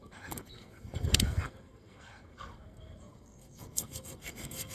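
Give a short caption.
Scattered clicks, taps and short rustling bursts from hands working a raw chicken gizzard, peeling off its tough inner lining.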